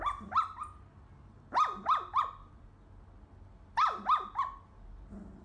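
Dalmatian puppy yipping in its sleep: three sets of three quick, high yips, each falling in pitch, the small dream barks of a sleeping puppy.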